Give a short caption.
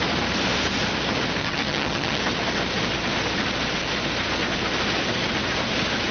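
Crushed-stone railway ballast pouring from a track maintenance machine's chute onto the track bed: a steady, even rush of falling stones, with the machine running.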